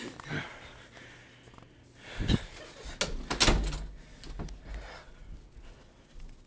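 Door thuds in a small room: a few heavy knocks and bangs about two and a half and three and a half seconds in, amid rustling.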